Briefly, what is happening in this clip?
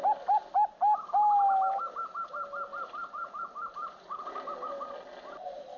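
Zebra dove (Bangkok perkutut) singing.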